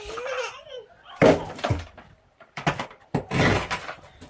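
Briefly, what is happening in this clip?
Irregular knocks and thuds of hard objects being handled or struck.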